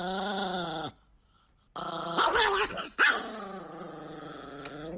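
Chihuahua growling in three grumbles, the annoyed growl of an irritated dog. The first lasts about a second, the second is louder and more broken, and the third is about two seconds long and slowly falls in pitch.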